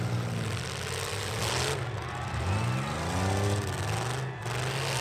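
Demolition derby truck engines revving hard, the pitch climbing and dropping twice, with two short bursts of noise, one about one and a half seconds in and one near the end.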